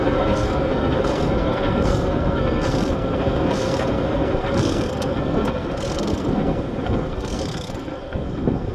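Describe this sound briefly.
Blown drag-car engine running at low speed as the dragster rolls along, a steady pitched drone that slowly fades.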